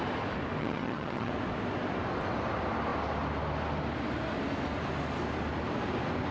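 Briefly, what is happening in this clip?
Sapporo city streetcar running on its rails, mixed with steady city street traffic.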